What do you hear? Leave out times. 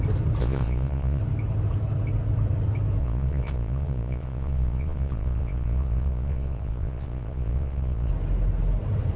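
Semi-truck cab interior at road speed: steady diesel engine drone and road rumble.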